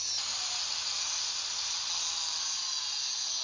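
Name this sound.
angle grinder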